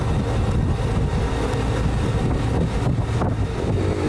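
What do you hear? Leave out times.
Motorcycle engine running under way, with wind rushing on the microphone.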